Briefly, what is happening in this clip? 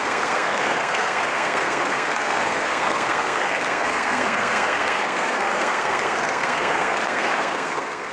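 Audience applauding.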